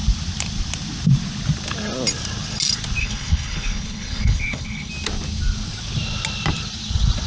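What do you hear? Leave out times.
Scattered light metallic clinks and ticks of fishing tackle being handled on a boat deck.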